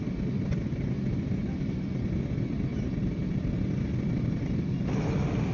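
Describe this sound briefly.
Steady engine and airflow noise inside a jet airliner's cabin in flight.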